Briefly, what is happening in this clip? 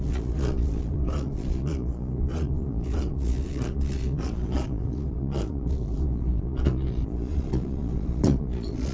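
A paper sewing pattern and cotton fabric being handled and smoothed flat on a cutting table: paper rustling and rubbing, with a few sharp knocks as things are set down.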